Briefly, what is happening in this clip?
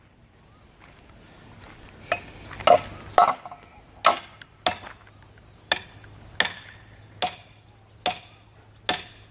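Loud hammer blows driving a fitting into a too-small hole in an old electricity pole.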